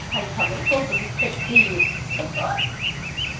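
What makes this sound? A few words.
chirping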